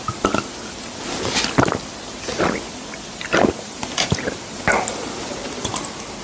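Gulping water from a plastic bottle: a series of separate swallows, roughly a second apart.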